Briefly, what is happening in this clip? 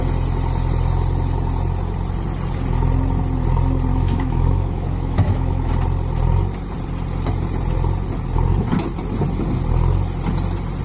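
JCB 3DX backhoe loader's diesel engine running steadily while its hydraulic backhoe arm digs wet sand and water.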